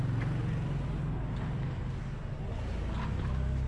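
A vehicle engine idling close by, a steady low hum that gets deeper and heavier near the end, with faint voices in the background.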